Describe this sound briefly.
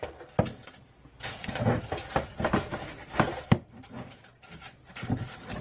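Kitchenware being handled: a run of irregular knocks and clatter.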